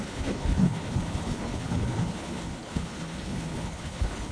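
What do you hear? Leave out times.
Rain falling on wet concrete and on a corrugated steel roof.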